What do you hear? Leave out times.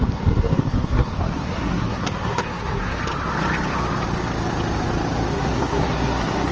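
Rental go-kart running at racing speed, heard from the driver's seat: the kart's running noise and a steady whine, under heavy wind rumble on the onboard mic.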